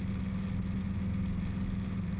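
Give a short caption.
Cessna 150's four-cylinder Continental O-200 engine and propeller running steadily at takeoff power through the takeoff roll and climb-out.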